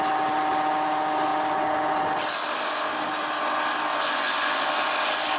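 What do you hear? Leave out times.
Homemade electric-motor branch chipper running with a steady whine.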